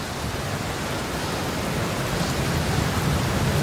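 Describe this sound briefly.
Steady rain falling.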